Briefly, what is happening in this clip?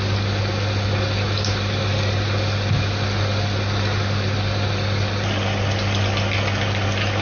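Small jaggery and rice-flour fritters (ariyatharam) deep-frying in hot oil.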